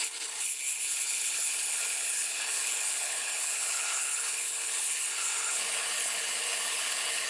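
Angle grinder with a thin cutoff wheel cutting through a steel root weld: a steady whine over the hiss of the wheel biting the metal. It is cutting out a root pass with incomplete penetration, the first step of a root repair.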